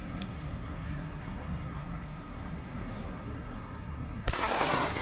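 A single firecracker bang about four and a half seconds in, a Funke B-Böller going off on asphalt, sharp and short with a brief echo after it.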